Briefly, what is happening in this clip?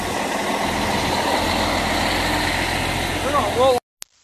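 Diesel engine of a loaded semi tractor-trailer running steadily as the truck pulls in and stops.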